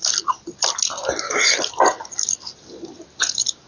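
People chewing food at close range, with soft mouth sounds and scattered light clicks as chopsticks touch the dishes.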